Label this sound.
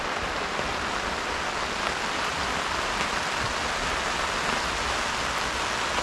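rain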